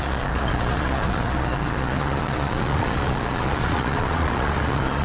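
Scania R580 truck's V8 diesel engine running with a steady low drone, heard from inside the cab, over a constant wash of road traffic noise.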